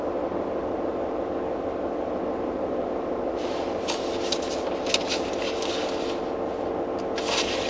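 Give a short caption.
Steady mechanical hum inside a car's cabin. Over it, two spells of light paper rustling, a book's page being handled and turned.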